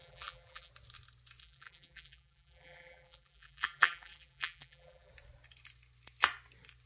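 An old, partly decomposed mango seed husk being torn open by gloved fingers: faint tearing and crackling of the fibrous husk, with a few sharper cracks about halfway through and again near the end.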